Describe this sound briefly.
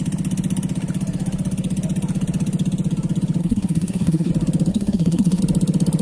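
Small gasoline engine on a narrow wooden boat running steadily, driving the boat along.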